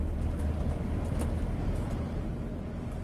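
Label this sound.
vehicle engine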